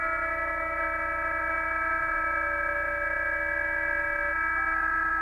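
Receiver audio of several BPSK-31 data signals on the 20-metre band: a chord of steady tones at many different pitches sounding together over a low hum, one of the higher tones dropping out about five seconds in.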